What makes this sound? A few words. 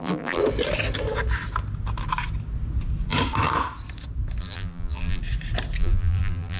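cordless drill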